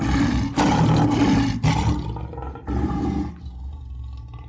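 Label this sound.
lion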